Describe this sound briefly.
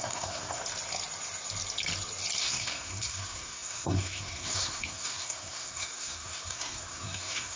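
Freshly grated coconut kneaded and squeezed by hand with water in a metal bowl, making wet squelching and dripping sounds as coconut milk is pressed out.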